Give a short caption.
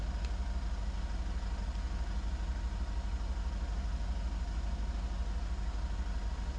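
An engine idling steadily with a low, even rumble.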